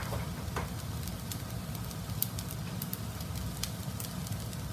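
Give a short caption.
Fried rice with vegetables and chicken pieces sizzling faintly in a non-stick frying pan over a gas burner, with fine crackling over a steady low rush.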